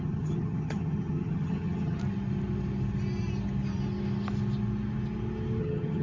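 Airbus A330-300 jet engines running, heard inside the cabin over the wing as the airliner rolls along the runway. A steady loud rumble with a deep hum, and a higher tone creeping upward near the end.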